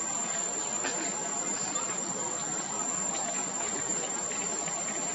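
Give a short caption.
A steady, unbroken high-pitched insect drone of crickets or cicadas, with a few faint scattered ticks.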